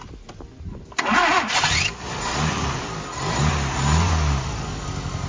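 Toyota 2E four-cylinder petrol engine cranked by the starter and catching about a second in. Its speed rises and falls a couple of times, then settles into a steady idle. This is a start after a new timing belt has been fitted and the ignition timing set.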